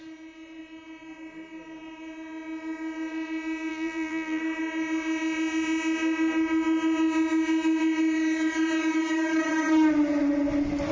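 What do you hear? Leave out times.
Indian Railways EMU suburban train sounding one long, unbroken horn as it approaches at speed and runs through the platform.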